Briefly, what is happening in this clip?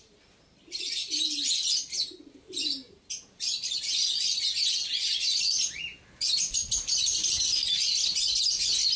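Dense, high-pitched chattering of a mixed aviary flock that includes free-flying African lovebirds.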